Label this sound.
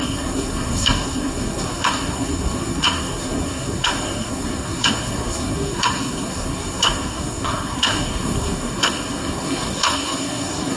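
clock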